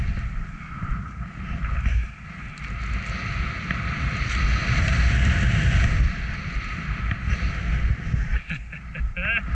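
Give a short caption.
Skis hissing through deep powder snow, with wind buffeting the microphone in a low rumble.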